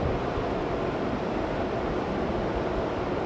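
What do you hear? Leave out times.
Steady rushing wind noise on the microphone, with a low fluttering rumble underneath.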